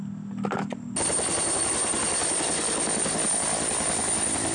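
A short clack of plastic toys being handled. About a second in, a hovering helicopter cuts in suddenly: a steady rotor beat over a high turbine whine, which cuts off just before the end.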